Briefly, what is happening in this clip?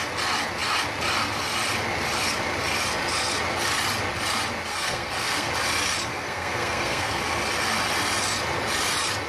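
Wood lathe motor running with a steady hum while a hand-held tool scrapes against the spinning wooden baluster in irregular rasping strokes.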